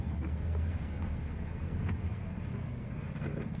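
A motor running with a steady low hum, with a few faint light clicks over it.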